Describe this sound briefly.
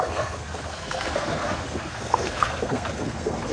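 Boots wading and splashing through a shallow stream over the steady sound of running water.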